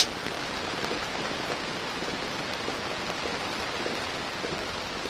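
Rain falling steadily on the fabric roof of an Outwell inflatable tent, heard from inside: an even hiss with scattered faint drop ticks. A single sharp click about a quarter second in.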